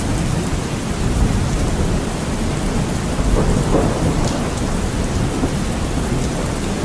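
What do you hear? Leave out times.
Steady rain with rolling thunder.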